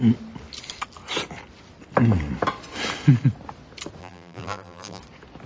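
A man eating noisily: chewing and crunching with scattered clicks, broken by three short hums falling in pitch.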